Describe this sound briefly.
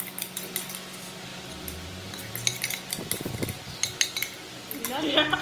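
Spoons clinking and scraping against bowls, many quick sharp clinks, as the last of the ramen is eaten straight from the bowls.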